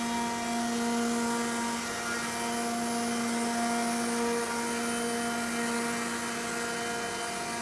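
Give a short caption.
Techno HDS CNC router spindle spinning a 2.5-inch Amana fly cutter as it skims the spoilboard: a steady whining hum over a broad rushing noise. The hum fades briefly and returns a few times as the head works back and forth.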